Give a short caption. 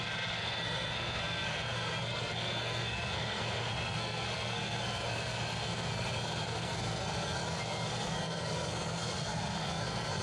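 Early-model Boeing 737 with Pratt & Whitney JT8D turbofans running at low thrust as the jet taxis slowly along the runway: a steady, loud high-pitched whine of several tones over a low rumble.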